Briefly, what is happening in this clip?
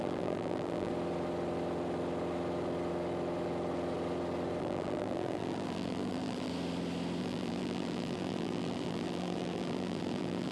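Mooney M20J's four-cylinder Lycoming engine and propeller running steadily in flight, heard from inside the cabin.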